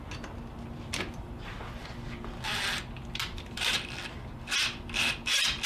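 Cordless impact driver running in short bursts on a puller's forcing screw, pulling the pulley off an alternator. The bursts start about two and a half seconds in and come quicker and louder near the end.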